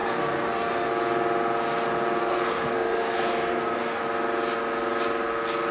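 Powder puff rubbing over a finished diamond painting's rows of drills, a few faint soft brushing strokes, under a steady electrical hum that is the loudest sound.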